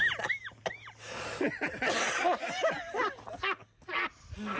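People laughing and giggling in short bursts, with a few short clicks among the laughter.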